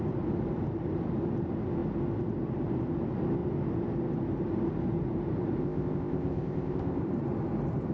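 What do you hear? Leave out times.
Steady cabin noise inside a Boeing 737-800 in flight: the even rush of airflow and its CFM56 turbofan engines, with a steady low hum running through it.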